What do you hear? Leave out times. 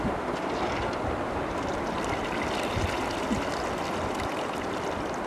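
River water splashing and sloshing as a large metal wok of goose eggs is dipped into the shallows and the eggs are rinsed by hand.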